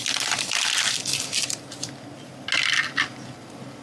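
Packaging wrappers from a Mini Brands capsule crinkling and rustling as they are pulled open by hand. A longer stretch of rustling comes in the first two seconds, then a shorter burst a little before the end.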